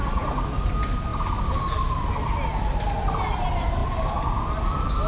Qingnian Park, Wanhua Dist., Taipei City - in the Park
in the Park, The pupils are practicing against baseball, birds sound, traffic sound
Taipei City, Wanhua District, 水源路199號, 28 April 2017